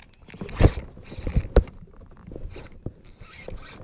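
Irregular knocks and handling noise while a fish is reeled in from a kayak with a baitcasting reel, with two sharp knocks about a second apart near the start.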